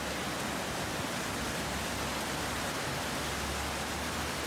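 Fast whitewater rushing steadily, an even, unbroken hiss of moving water.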